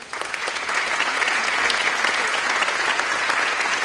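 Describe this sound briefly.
Audience applauding.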